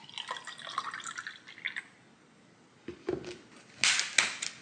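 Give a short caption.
A screw cap twisted off a bottle of apple juice with a run of crackling clicks.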